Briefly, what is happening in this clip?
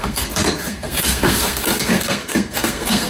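Packing tape being peeled off a cardboard shipping box and the box flap pried open: irregular crackling, scratching and rustling of tape and cardboard, with a few sharper tearing snaps.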